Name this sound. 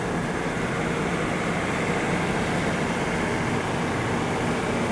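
door buzzer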